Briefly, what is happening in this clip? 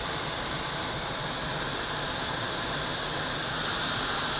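Steady rush of air streaming over a Twin Astir glider in flight, heard inside the cockpit.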